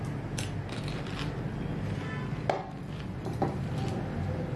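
Crisp pani puri (golgappa) being crunched and chewed with the mouth full: a few sharp crunches, the loudest about halfway through, among quieter wet chewing. A steady low hum runs underneath.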